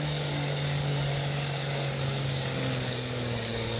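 Modified pulling tractor's diesel engine running flat out as it drags a weight-transfer sled, one loud steady note whose pitch slowly sags under the load.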